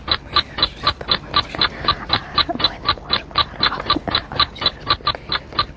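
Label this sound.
timer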